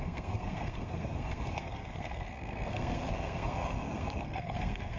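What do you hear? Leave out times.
Propain Tyee mountain bike riding fast down a loose gravel and dirt trail: a steady rush of wind on the microphone and tyres crunching over gravel, with frequent short knocks and rattles from the bike over bumps.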